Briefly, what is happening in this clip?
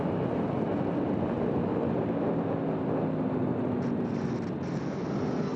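Aprilia Tuono V4 1100's V4 engine pulling hard through the gears over a heavy rush of wind.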